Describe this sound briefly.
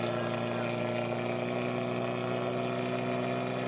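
Portable fire pump's engine running hard at high revs as it pumps water to the hose lines.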